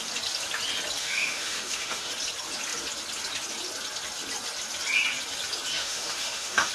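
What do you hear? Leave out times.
Steady faint hiss of running water.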